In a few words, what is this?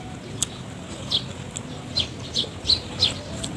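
bird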